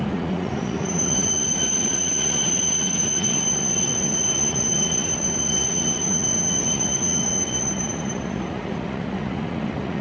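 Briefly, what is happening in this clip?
E7 series Shinkansen train pulling slowly into the platform, running over a steady low hum.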